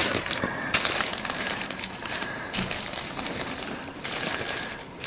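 Small plastic zip-lock bags of diamond-painting drills crinkling and rustling as they are handled and shifted about on the canvas, in irregular patches starting about half a second in.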